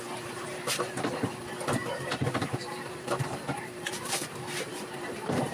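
Irregular clicks and knocks of goods and packaging being handled at a small store counter, with a faint steady hum underneath.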